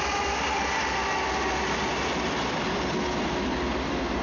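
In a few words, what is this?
train horn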